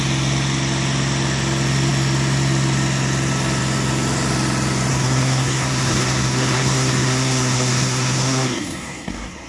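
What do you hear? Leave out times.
John Deere diesel tractor engine running hard at a steady, unchanging pitch while pulling a weight-transfer sled.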